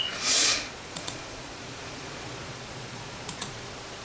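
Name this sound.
room tone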